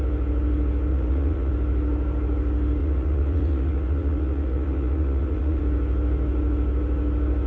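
Steady low background hum with a constant tone held over it, unchanging throughout.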